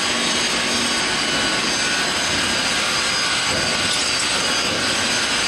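Reactor agitator drive running steadily on a water trial: an even mechanical whir with faint high-pitched whining tones, and a brief low knock about four seconds in.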